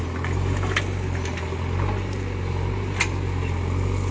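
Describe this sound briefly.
JCB 3DX backhoe loader's diesel engine running steadily while the backhoe bucket digs through stony soil.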